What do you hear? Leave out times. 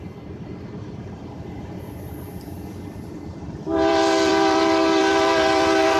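Freight train led by a Union Pacific diesel locomotive approaching, its rumble building, with two long horn blasts.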